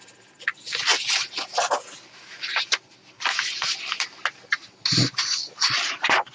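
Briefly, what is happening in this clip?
Paper rustling as a printed instruction booklet is picked up, opened and its pages handled and turned: a string of irregular swishes and crinkles.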